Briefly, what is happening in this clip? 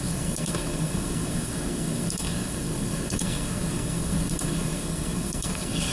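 Computer mouse clicking.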